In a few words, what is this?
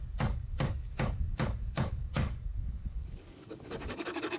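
hammer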